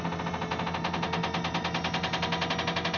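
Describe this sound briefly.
Truck engine idling while the dump bed's hydraulic hoist runs, a fast pulsing drone with a slowly rising whine, raising the bed to tip a load of clay.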